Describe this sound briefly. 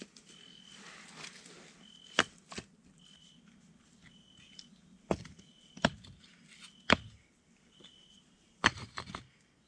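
Stone blocks being set down and knocked against each other while building a fireplace: about ten sharp clacks at irregular intervals, with dry leaves rustling under hands and knees.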